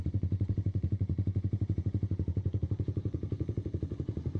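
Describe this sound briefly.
Suzuki Raider R150's single-cylinder four-stroke engine running steadily through an aftermarket LeoVince muffler: a loud, even exhaust note with no revving.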